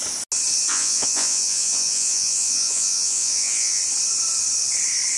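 A steady chorus of insects: a high, shrill trill that pulses evenly, a few beats a second. It cuts out for an instant under half a second in.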